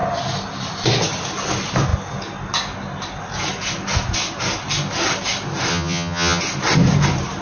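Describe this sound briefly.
Utility knife cutting corrugated cardboard to trim a strip shorter.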